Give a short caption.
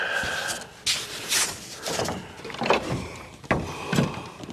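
Scattered knocks and clunks of a circular saw and plywood being handled on a pickup's tailgate and bed.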